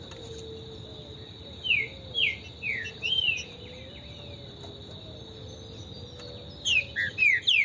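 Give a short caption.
Green-winged saltator (trinca-ferro) singing.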